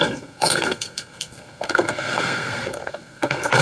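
Rustling as a pinned fabric zip panel is handled. Then a white plastic-bodied sewing machine slides across the tabletop for about a second and a half, and a single sharp knock comes near the end.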